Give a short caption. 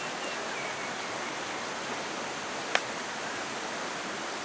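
Shallow river running over rocks, a steady rushing hiss.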